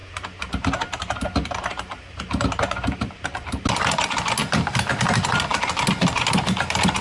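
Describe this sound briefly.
IBM Model M buckling-spring keyboard being typed on fast, a dense stream of sharp key clicks.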